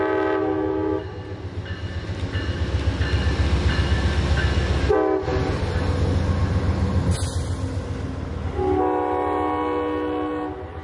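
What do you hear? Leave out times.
An Amtrak train approaching and passing, its horn sounding two long blasts, a short one and a final long one, the long-long-short-long grade-crossing signal. Under the horn the locomotive's diesel engine rumbles steadily.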